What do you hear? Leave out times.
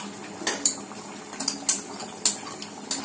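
Slotted metal spatula clinking and scraping against a metal karahi as chicken, tomatoes and freshly added spices are stirred: about nine sharp, irregular clinks over a faint steady hiss from the pan.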